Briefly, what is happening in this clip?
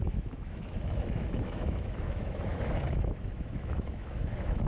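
Enduro dirt bike riding on a trail, its engine running under heavy wind buffeting on the microphone, with irregular low thumps throughout.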